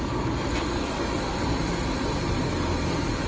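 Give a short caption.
Steady rumble and hiss of street traffic.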